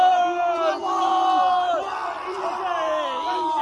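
Several men yelling together in long, drawn-out celebratory shouts, a few voices overlapping, each shout held for a second or more and sagging a little in pitch.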